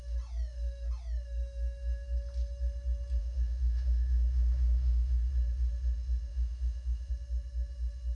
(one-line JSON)
{"title": "cologne, deutz mülheimer str, gebäude, visual sound festival, michael vorfeld - koeln, deutz mülheimer str, gebäude 9, visual sound festival, billy roisz", "description": "soundmap nrw: social ambiences/ listen to the people - in & outdoor nearfield recordings", "latitude": "50.95", "longitude": "6.99", "altitude": "49", "timezone": "GMT+1"}